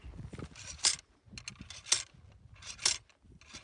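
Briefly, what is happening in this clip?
Metal ramrod being worked up and down the barrel of a muzzle-loading rifle.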